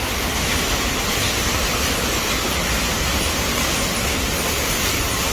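Waterfall: a steady, even rush of falling water with a low rumble underneath.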